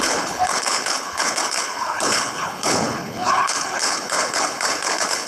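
A rapid, irregular string of blank gunshots from revolvers in a staged gunfight, with a voice heard between the shots.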